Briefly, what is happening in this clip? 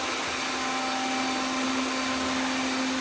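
Many robot vacuums running at once: a steady, unbroken whir of hiss with several steady hum tones layered together.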